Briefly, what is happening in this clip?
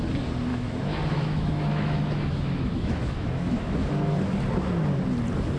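Sea-Doo GTI 130 jet ski's 4-TEC engine running under way. Its pitch holds steady.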